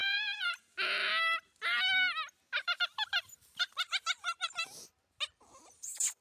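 Injured puppy crying out in pain after a bigger dog's attack: high, wavering whines and yelps. Long drawn-out cries come first, then a quick run of short yelps, fading to faint whimpers near the end.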